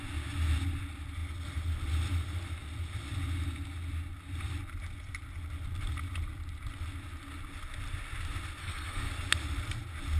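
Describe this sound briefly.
Mountain bike descending a loose rocky track: tyres rattling and crunching over stones, with wind buffeting the camera's microphone as a steady low rumble. A few sharp knocks from the bike hitting rocks.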